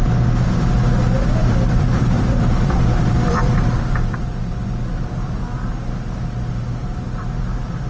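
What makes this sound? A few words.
hum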